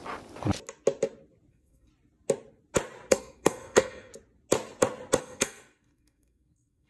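Pliers working at the housing of a Mi Dual Driver in-ear earphone to break it open: a run of about a dozen sharp clicks and cracks in quick clusters, stopping about five and a half seconds in.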